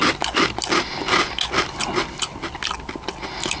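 Chewing a crunchy bacon-flavoured Frazzles corn crisp: many quick, irregular crunches, faint and close.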